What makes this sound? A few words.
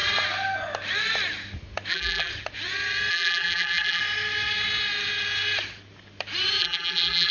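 rooster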